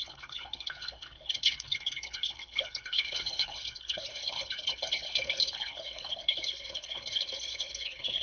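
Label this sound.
pouring water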